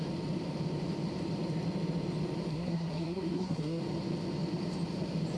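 Steady low cabin hum with a faint constant whine inside an Airbus A320 parked at the gate, from the aircraft's systems running.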